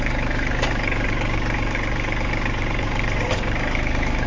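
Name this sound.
tractor engine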